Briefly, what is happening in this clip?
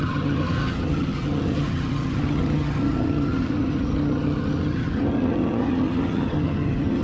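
Honda CRF250F dirt bike's single-cylinder four-stroke engine running steadily as it is ridden along a dirt track, its pitch rising and falling slightly with the throttle.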